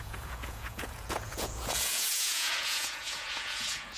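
Footsteps crunching on gravel as someone runs off. About two seconds in, a D-size Estes model rocket motor fires and launches with a loud hiss that fades within about a second as it climbs.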